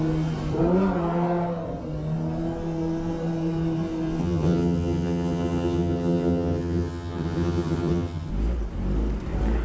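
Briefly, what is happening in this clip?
Kawasaki Ninja ZX-10R's inline-four engine under way. Its pitch climbs and drops sharply several times through the gears.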